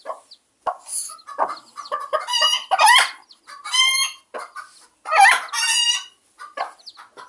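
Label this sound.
chicken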